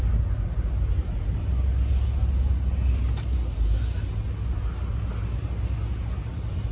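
Steady low rumble of outdoor background noise, with no clear pitch.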